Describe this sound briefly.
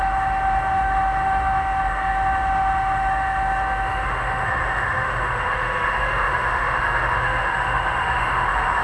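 Model freight train, led by four diesel locomotive models, running along the layout track with a steady rolling drone and faint steady tones.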